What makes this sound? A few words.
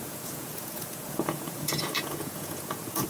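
plastic toy pieces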